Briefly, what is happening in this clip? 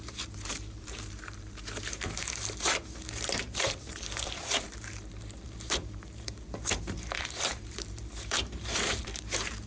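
Hands squeezing, stretching and folding a large lump of glossy slime, giving irregular sticky crackles and sharp pops as it pulls apart and air pockets burst.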